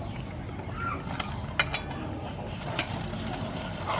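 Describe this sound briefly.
Chickens clucking.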